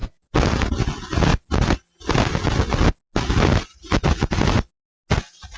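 Audience clapping, a dense patter of many hands, with the sound cutting out abruptly to dead silence several times.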